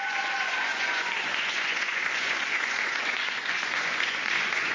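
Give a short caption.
Audience applauding steadily.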